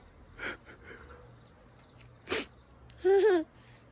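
A man's exaggerated crying: a few sharp, sobbing breaths, then a short wavering wail near the end.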